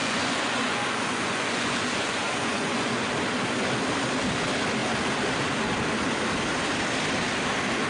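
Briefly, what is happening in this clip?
Passenger train of Intercity coaches rolling past along the platform: a loud, steady rush of wheels on rails.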